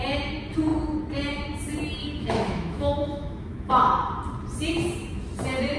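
Speech only: a voice talking in short phrases.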